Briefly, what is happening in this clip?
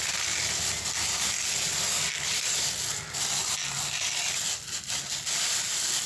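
Small pellets being poured onto potting soil and worked around by a hand in a thin plastic glove: rustling and crunching of pellets mixed with crinkling plastic, coming in uneven bursts.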